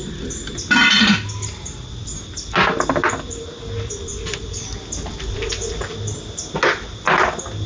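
Birds chirping over and over, with a steady thin high tone underneath, broken by a handful of sharp knocks and clatters, two about two and a half seconds in and two more near the end.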